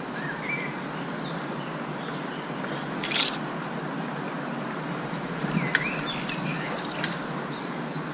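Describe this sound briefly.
Steady rush of flowing river water.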